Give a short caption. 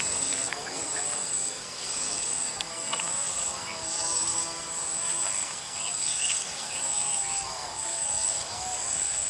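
Outdoor ambience of insects and birds.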